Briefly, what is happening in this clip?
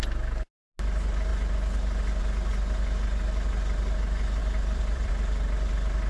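Vehicle engine running steadily while driving, a loud deep rumble heard from inside the vehicle.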